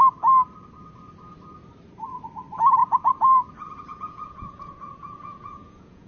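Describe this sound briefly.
Zebra doves (perkutut) cooing.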